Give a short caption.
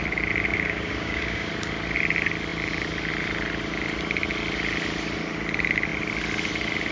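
Frogs calling in a continuous chorus from flooded rice paddies, a pulsing trill repeated over and over, over the steady hum of a distant engine.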